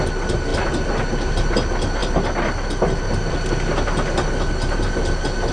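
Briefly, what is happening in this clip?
Electric anchor windlass hauling the anchor chain aboard, heard from inside the cabin: a steady motor whine with the chain links clattering over it. The windlass is run straight from the battery isolator switch, with its faulty relay bridged by a jumper cable, and the boat's engine is running underneath.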